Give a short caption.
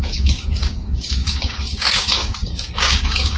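Plastic wrapper of a hockey card pack crinkling and rustling in quick, irregular bursts as it is handled and opened.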